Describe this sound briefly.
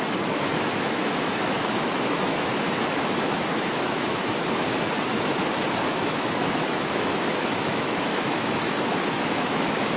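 Shallow, fast river rushing over rocks.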